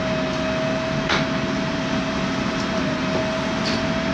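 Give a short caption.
MAN Lion's Classic city bus idling at a stop, its MAN E2876 CNG engine running steadily with a steady whine over a low rumble.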